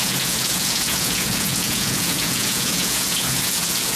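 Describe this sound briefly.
Steady heavy rain falling in a thunderstorm.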